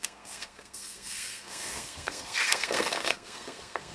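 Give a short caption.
Sheets of paper rustling and crinkling as they are rubbed down and peeled off a gel printing plate.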